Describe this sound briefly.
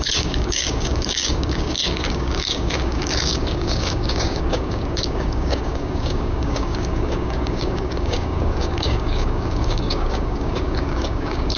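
A person eating close to the microphone: chewing and crunching crisp food.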